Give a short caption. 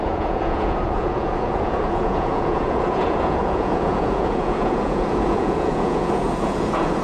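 A New York subway B train pulling into an underground station.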